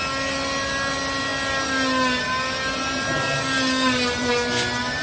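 A motor running at a steady speed, a humming tone with many overtones that wavers slightly in pitch.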